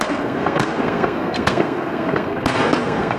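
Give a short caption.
Aerial fireworks shells bursting in rapid succession.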